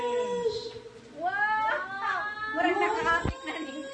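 Young children's high-pitched excited voices, calling and squealing in short rising cries.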